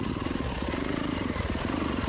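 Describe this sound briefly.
Yamaha YZ450FX single-cylinder four-stroke dirt bike engine running steadily at low revs while being ridden, the revs wavering a little with the throttle.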